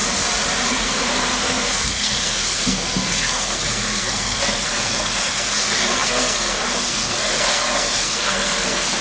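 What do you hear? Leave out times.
Scalding hot water from a hand-held shower-head spray nozzle hissing steadily onto the stainless steel vat of an emptied commercial deep fryer, rinsing out fry debris.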